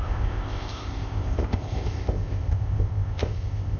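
Truck engine idling as a steady low rumble, with a few light knocks about one and a half, two and three seconds in.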